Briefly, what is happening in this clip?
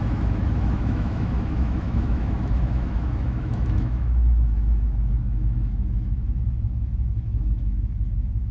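The Ford 351M V8 of a 1978 F100 pickup, with a single 3-inch pipe and Magnaflow muffler, heard from inside the cab while driving, with road and wind noise.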